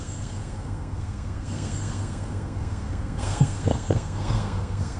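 Two short puffs of breath through the nose, a brief amused snort of a laugh, about three and a half seconds in, over a steady low hum.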